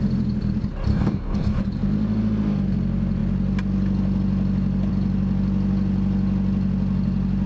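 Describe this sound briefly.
Nissan 240SX (S13) engine just started.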